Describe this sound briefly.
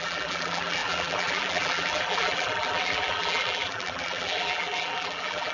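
Three-rail O-scale model trains, a Lionel PRR K-4 with mixed freight and a K-Line passenger train, running past on the track: a steady rushing of wheels on rail.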